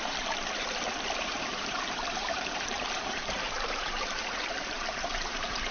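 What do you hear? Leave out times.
A river running steadily: an even, unbroken rush of flowing water.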